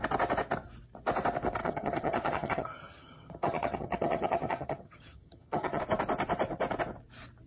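A coin scratching the coating off a scratch-off lottery ticket in quick back-and-forth strokes. The strokes come in about five bursts of a second or so, with brief pauses between.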